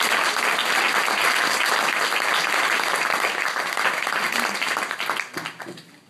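Audience applauding: dense clapping that thins out and dies away about five and a half seconds in.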